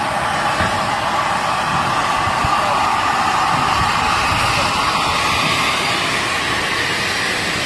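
Steady, loud hiss of steam escaping from a broken-down steam locomotive, Southern Railway Bulleid Battle of Britain class No. 34081.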